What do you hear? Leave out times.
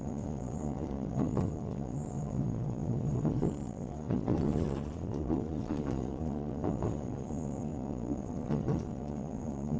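JR Kyushu 783 series electric train running at speed, heard from inside the leading car.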